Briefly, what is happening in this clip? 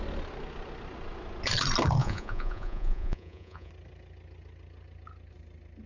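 Car tyre rolling over and crushing objects on asphalt, with the car's engine running low.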